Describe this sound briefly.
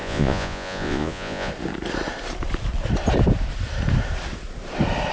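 Hiker's footsteps on bare sandstone, with indistinct voices of other hikers in the background.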